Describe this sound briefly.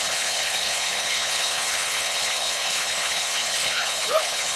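Handheld hair dryer blowing steadily with an even whoosh and a faint high whine.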